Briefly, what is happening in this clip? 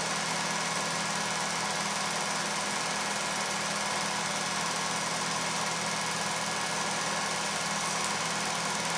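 Home-movie film projector running: a steady motor hum with the whir of the film transport.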